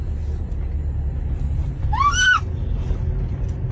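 Steady low rumble of a van's cabin. About two seconds in comes one short, high-pitched cry that rises and then falls, the loudest sound here.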